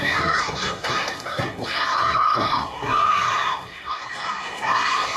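Children in a small crowd shouting and calling out, several high voices overlapping one after another.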